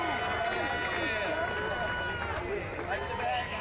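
Indistinct crowd chatter: many overlapping voices talking, with no single clear speaker, and a few steady background tones that fade out about halfway through.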